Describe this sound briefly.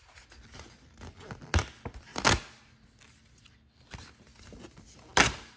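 Cardstock scratch-off lottery tickets being handled and laid on a woven placemat.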